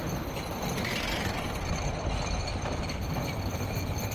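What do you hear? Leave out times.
Small two-seat roller coaster car running along its track.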